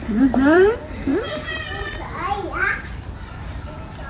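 Baby macaque monkey giving several short, high-pitched rising squeals, begging calls for the food held out to it.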